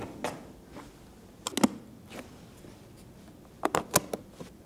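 Aluminium briefcase being handled on a table: a few scattered sharp clicks and taps, a pair about two seconds in, then a quick run of clicks near the end as its latches are snapped open.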